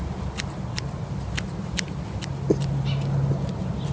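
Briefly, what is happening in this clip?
Serrated grooming scissors snipping through a cairn terrier's head and ear hair.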